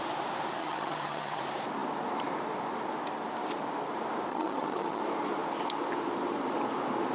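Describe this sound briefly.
Steady chorus of crickets: one unbroken high-pitched trill.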